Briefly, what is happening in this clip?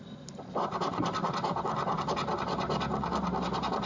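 A coin scraping the silver coating off a paper scratch card in quick, rapid strokes.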